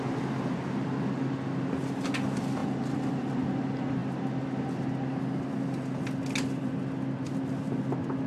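Steady low mechanical hum with an even street-noise hiss, broken by a few light clicks, several of them close together near the end.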